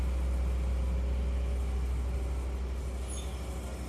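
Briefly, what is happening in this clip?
Compressed natural gas being pumped from a CNG station dispenser through the filling hose into a car's gas tank: a steady low mechanical drone with an even hiss of gas flow.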